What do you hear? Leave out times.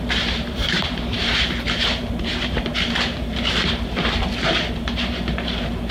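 A spoon stirring and mashing a meatloaf mix of ground chuck, crushed crackers, eggs and onion in a plastic mixing bowl: irregular taps and scrapes against the bowl with soft squishing. A steady low hum runs underneath.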